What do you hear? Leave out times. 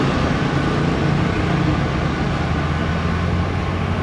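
Jet engine noise from a Boeing 777-300ER's GE90 engines as the airliner rolls out after touchdown: a steady rumble with a low hum that slowly fades as it moves away down the runway.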